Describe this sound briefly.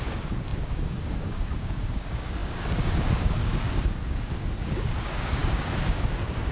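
Wind noise on the microphone, heavy and low, over the steady wash of open-ocean waves around a sailboat under way.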